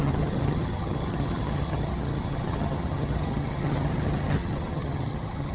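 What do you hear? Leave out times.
Onboard riding noise from a Honda Africa Twin: its parallel-twin engine running under load on an uphill road, mixed with wind rushing over the microphone.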